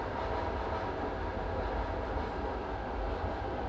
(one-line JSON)
{"title": "R. Ipanema - Mooca, São Paulo - SP, 03164-200, Brasil - CAPTAÇÃO APS UAM 2019 - INTERNA/EXTERNA", "date": "2019-05-01 15:00:00", "description": "Captação de áudio interna para cena. Trabalho APS - Disciplina Captação e edição de áudio 2019/1", "latitude": "-23.55", "longitude": "-46.61", "altitude": "740", "timezone": "America/Sao_Paulo"}